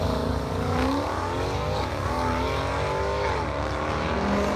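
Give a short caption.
Drag-racing cars rumbling at the starting line.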